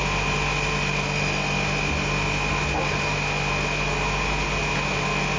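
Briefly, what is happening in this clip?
A kitchen wall-cabinet door swinging open.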